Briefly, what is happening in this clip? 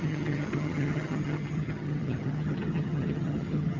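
OO gauge model steam locomotive, a Drummond 700 class, running along the track hauling a train of luggage vans.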